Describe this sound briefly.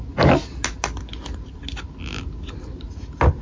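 Small plastic toy parts being pushed into and rubbed against a plastic Mrs. Potato Head body.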